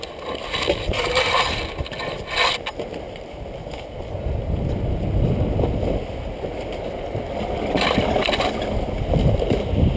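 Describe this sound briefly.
Pine branches brushing and rustling against the camera in several short bursts.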